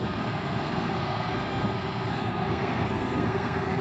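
Alvis Stalwart amphibious truck's Rolls-Royce straight-eight petrol engine running steadily under load as it drives the vehicle through the water on its water jets, heard across the water as a continuous drone.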